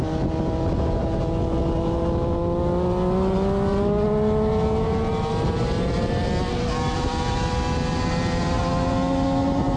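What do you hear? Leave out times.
Aprilia RS250's two-stroke V-twin racing engine at high revs.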